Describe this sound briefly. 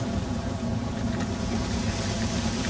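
Tour boat's motor running steadily, a low even drone.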